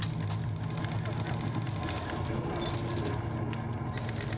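A steady low mechanical hum, like a small motor running.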